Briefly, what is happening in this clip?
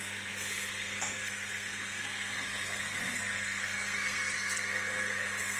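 A skew chisel cutting a long wooden spindle spinning on a wood lathe, a steady loud hiss of shavings peeling off over the lathe's low motor hum.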